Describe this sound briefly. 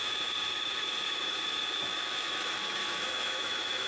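PM-940 CNC mill spindle running steadily with a high whine while drilling holes in UHMW plastic, with the mist coolant spray hissing.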